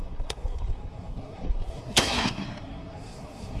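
A single shotgun shot about two seconds in: a sharp report with a short tail of echo.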